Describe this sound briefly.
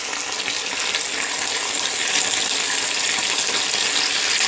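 A tteokgalbi patty with melted cheese sizzling on the hot plates of an electric waffle maker, fat running off. The sizzle is steady and grows louder.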